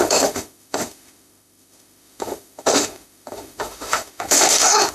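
A boxer dog working a plastic Nina Ottosson Dog Casino puzzle toy: a series of short scraping, clattering noises as it noses and paws at the toy and its drawers, the loudest about four and a half seconds in.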